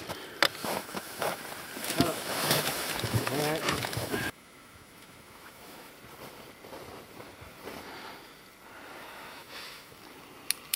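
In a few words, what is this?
voices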